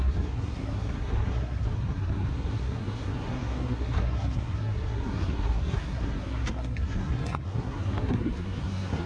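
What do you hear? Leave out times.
Wind buffeting the microphone over the steady drone of a 90 hp Evinrude E-TEC outboard at trolling speed and the rush of the boat's wake, with no change in pace throughout.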